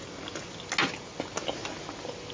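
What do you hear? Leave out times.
A metal fork clinking and scraping on a china plate in irregular sharp clicks, with chewing close to the microphone.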